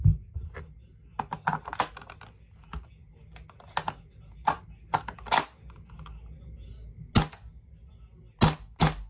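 GHK G5 gas blowback airsoft rifle test-fired semi-auto after new magazine O-rings, about ten sharp cracks, each with the bolt's clack, some single and some in quick pairs. Before the shots come a knock as the magazine goes in and a few handling clicks.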